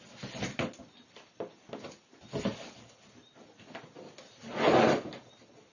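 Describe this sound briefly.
Handling noise close to the microphone: a few short knocks and rubs.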